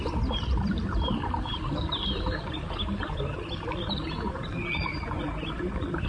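Small shallow stream trickling over stones, faint and steady, with birds chirping over it in short repeated calls.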